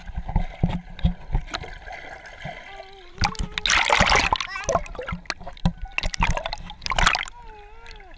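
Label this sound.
water splash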